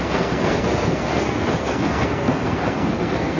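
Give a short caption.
Ship's hull breaking through sheet ice as much as about 15 cm thick: a dense, steady crackling and grinding of ice against the bow, mixed with wind on the microphone.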